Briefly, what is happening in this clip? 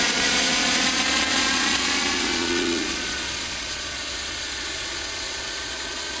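Paramotor engine and propeller droning as the powered paraglider flies close by, its pitch sliding down and up as it passes and turns.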